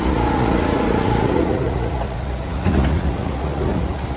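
New York City subway train in the station: a steady hum of several tones over a low rumble cuts off about one and a half seconds in, and a short knock comes about three seconds in.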